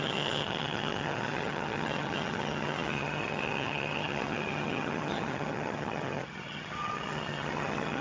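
Dense city traffic: a steady din of auto-rickshaw, truck, bus and car engines, with vehicle horns sounding now and then.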